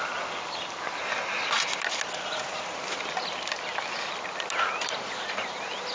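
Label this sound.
clicks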